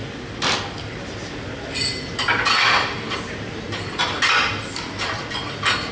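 A few short, scattered clinks and light clatters, like crockery or cutlery, the loudest cluster about two and a half seconds in, over a faint steady room hum.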